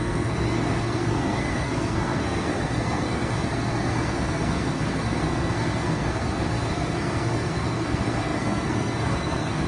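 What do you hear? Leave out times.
Cast film extrusion line running: a steady, even machine noise with a faint high whine held throughout.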